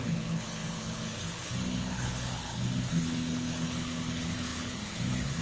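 Electric hair clippers buzzing steadily as they cut a child's hair, the hum's pitch shifting now and then as the blades meet the hair.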